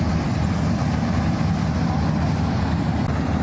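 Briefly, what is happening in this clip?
Combine harvester running steadily while cutting a ripe paddy crop: a constant, unbroken engine and machinery drone.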